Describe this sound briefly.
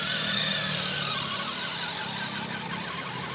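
Electric motors and gearboxes of radio-controlled scale crawler trucks whining, the pitch wavering up and down with the throttle.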